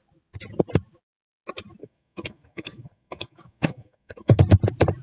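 Computer keyboard keys and mouse buttons clicking: scattered single clicks, then a quick run of louder keystrokes about four seconds in.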